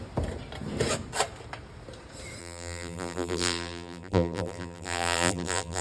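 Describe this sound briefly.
Short runs of a corded electric screwdriver driving screws into an aluminium lamp reflector, among irregular knocks, scrapes and rubbing of metal lamp parts being handled.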